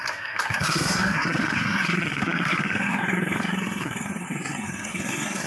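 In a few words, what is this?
engine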